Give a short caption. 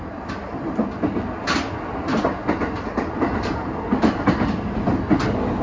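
Local train on the Oito Line running steadily, heard from inside the carriage: a continuous rumble with the clack of the wheels over rail joints coming through irregularly.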